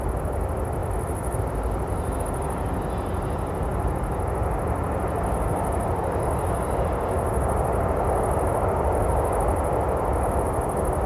Horní Jiřetín, Czech Republic - Distant mine with grasshoppers
Overlooking the huge Zámek Jezeří brown coal (lignite mine). The sound of a desolated landscape on a warm summer day.